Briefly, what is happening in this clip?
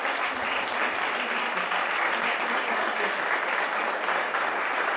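Audience and performers applauding steadily after a sung performance.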